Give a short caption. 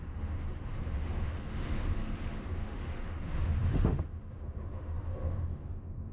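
Gondola cabin travelling along its haul rope.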